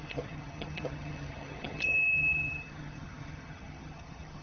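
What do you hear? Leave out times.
A run of sharp clicks and taps.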